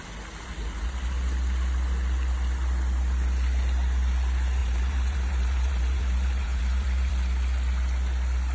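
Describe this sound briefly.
Fountain jet splashing steadily into a tiled pool.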